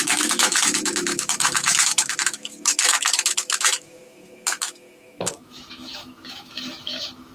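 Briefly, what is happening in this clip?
Hand-held wire balloon whisk beating egg white in a plastic bowl: fast, continuous clattering of the wires against the bowl.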